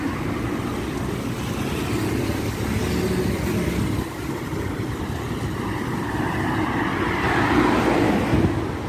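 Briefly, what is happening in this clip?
Street traffic.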